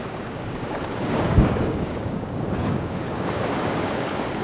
Valdivia, Chili - AMB LANCOYEN OCEAN WAVES ROCKS CLOSE 2 MS MKH MATRICED
This is a recording of a beach near to Loncoyén. Mics are pointed towards rocks, focused on waves splashes. I used Sennheiser MS microphones (MKH8050 MKH30) and a Sound Devices 633.